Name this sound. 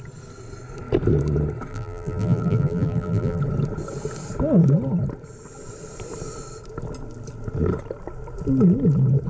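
scuba regulator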